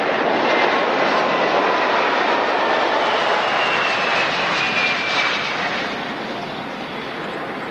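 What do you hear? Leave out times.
Jet airliner's engines passing by.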